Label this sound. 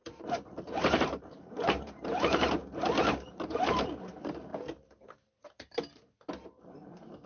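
sewing machine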